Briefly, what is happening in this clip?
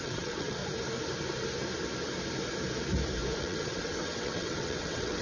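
Steady hiss of tap water running into a bathroom sink.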